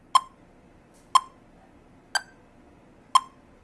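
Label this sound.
metronome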